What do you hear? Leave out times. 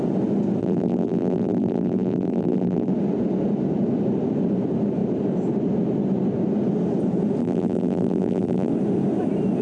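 Jet airliner cabin noise in flight, heard inside the cabin: the engines and the air streaming past the fuselage make a steady, unchanging low noise.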